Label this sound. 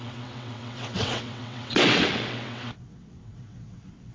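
baseball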